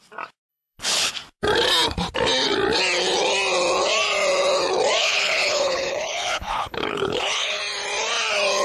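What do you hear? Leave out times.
Domestic pigs grunting and squealing.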